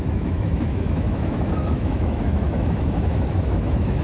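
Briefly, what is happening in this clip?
Freight cars of a passing train rolling by: a steady rumble of steel wheels on the rails with a clickety-clack over the rail joints.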